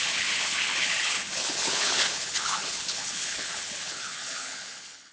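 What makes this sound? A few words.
running water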